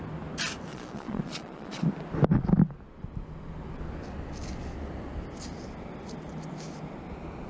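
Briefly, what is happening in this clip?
Steady wind rumble on the microphone with surf behind it. Now and then a metal sand scoop scrapes and clicks as it digs into wet beach sand.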